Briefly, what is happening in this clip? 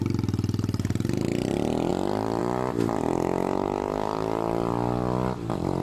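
A 2020 Boom Vader's small air-cooled single-cylinder four-stroke engine runs and revs on a test ride. It rises and falls in pitch as the bike rides away down the drive and comes back. The Mikuni VM22 carburettor has just been rejetted with a 100 main jet.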